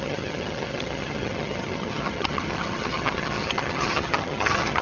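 Car engine idling steadily, with a few faint ticks over it.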